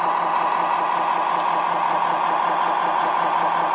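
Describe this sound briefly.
Steady engine sound from a radio-controlled six-wheel truck crawling slowly.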